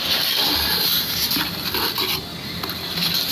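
Small cardboard shipping box being opened by hand: the cardboard scrapes and rustles as flaps are pulled back, with a few light clicks.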